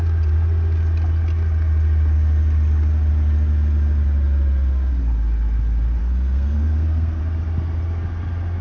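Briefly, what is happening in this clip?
Diesel engine of a small bulldozer running under load.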